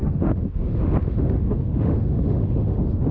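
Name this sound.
wind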